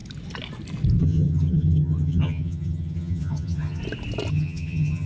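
A cow and her calf drinking water from a concrete trough, slurping and sucking at the surface. A louder stretch of low rumbling comes between about a half and two and a half seconds in.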